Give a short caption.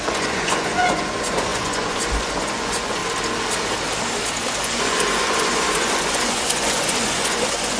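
Factory floor noise: a dense, steady din of running machinery with scattered knocks.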